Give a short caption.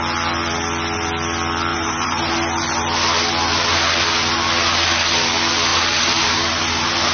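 Pressure washer running with a steady motor hum, its jet hissing on roller-shutter slats.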